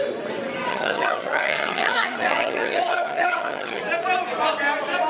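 Crowd of spectators talking over one another, many voices at once with no single speaker standing out.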